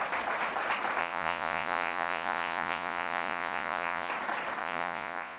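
Audience applauding steadily, a dense patter of many hands clapping, which cuts off abruptly near the end.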